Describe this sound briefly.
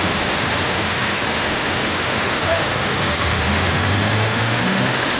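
Steady rain falling on a wet street, an even hiss.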